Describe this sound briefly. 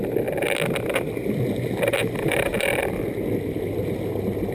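Wind buffeting the microphone over a steady rushing background.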